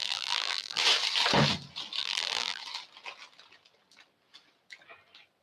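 Plastic salad bag of rocket leaves crinkling and crackling as it is handled, dense for the first three seconds and then thinning to a few faint crackles.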